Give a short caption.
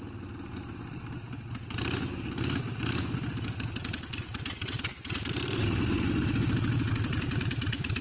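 Harley-Davidson Sportster 1200 V-twin on a home-built reverse trike approaching and growing louder.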